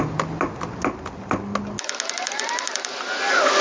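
Socket ratchet clicking in steady strokes, about four clicks a second, as it loosens the bolt on a car battery's negative terminal. Halfway through comes a fast run of about a dozen clicks, then a rising rushing noise near the end.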